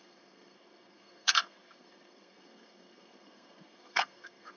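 Sharp hard clicks of a screwdriver tip and wires worked into the small holes of a plastic dash panel trim: a quick double click about one and a half seconds in, another click near the end followed by a few lighter taps, over a faint steady hum.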